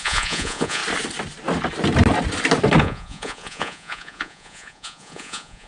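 Rustling and handling noise close by, then one sharp knock about two and a half seconds in, followed by faint scattered ticks.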